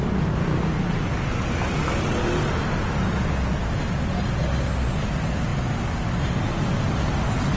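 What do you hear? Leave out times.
Road traffic: cars, vans, trucks and motorcycles passing on a busy road.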